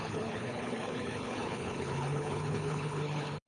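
Electric mixer grinder (mixie) running steadily at speed, its steel jar grinding onion, ginger, garlic and green chilli into a wet masala paste. A loud, even motor hum with a churning, rattling grind.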